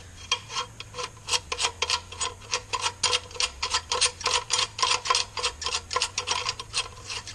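Ratcheting hand driver clicking, about four ticks a second, as the fasteners holding thin aluminum brackets to a plastic park/turn signal light housing are run in.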